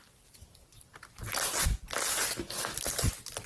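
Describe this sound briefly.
Hands squeezing, stretching and folding clear slime with silver eyeshadow mixed in, making rapid sticky clicks and pops in bursts.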